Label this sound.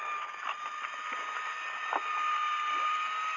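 electric motor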